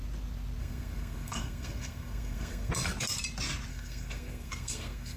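Chopsticks and a plate clinking as peeled boiled eggs are picked up and served: a few separate knocks, the loudest pair about three seconds in.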